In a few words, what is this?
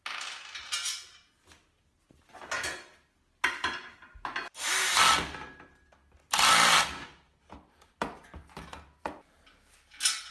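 cordless drill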